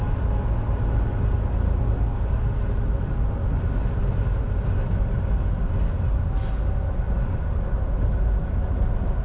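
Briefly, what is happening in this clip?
Semi truck cruising on the highway: a steady low drone of the diesel engine and road rumble.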